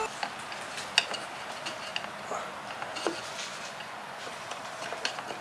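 A screwdriver working at the plastic suction jet pump and its hose fittings in a car's engine bay: a few faint, scattered small clicks and ticks over a quiet background.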